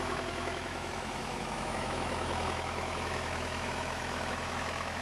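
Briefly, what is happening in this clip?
MTZ 952.3 tractor's diesel engine running steadily while its big lugged tyres churn through deep mud and water.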